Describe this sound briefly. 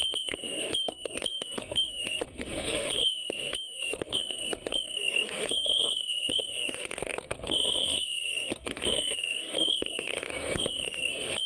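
Consumer aerial fireworks firing in quick succession at close range.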